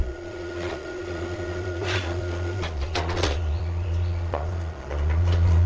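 Light metal clicks and knocks as steel parts are handled inside a grill box, over a low steady hum that comes in about two and a half seconds in and gets louder about two seconds later.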